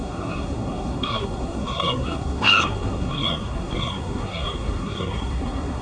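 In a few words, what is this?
bird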